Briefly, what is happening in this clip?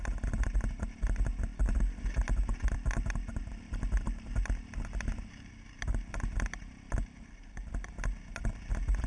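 Motorcycle riding over a rough, rocky dirt track, heard from a camera on the bike: a low rumble of engine and wind, broken by a constant run of irregular knocks and rattles as the bike jolts over stones.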